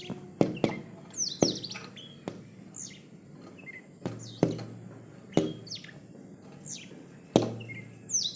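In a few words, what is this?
bird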